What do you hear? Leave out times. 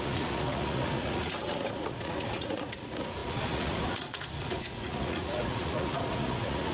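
Grape crusher-destemmer and its must pump running, a loud steady machine hum with a low throb, pushing crushed grapes and juice through the hose.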